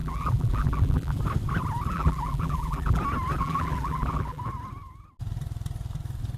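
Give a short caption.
Motorcycle on the move along a dirt road: a heavy low rumble of engine and wind on the microphone.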